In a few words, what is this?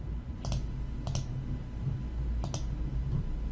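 computer mouse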